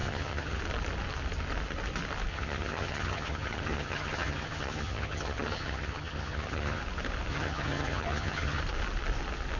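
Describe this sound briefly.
Light rain falling: a steady hiss of many small drop ticks over a low rumble.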